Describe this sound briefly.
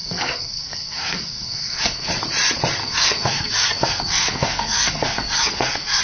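Foot-operated air pump being stepped on over and over, each stroke pushing a rush of air through its hose into an Intex inflatable pool.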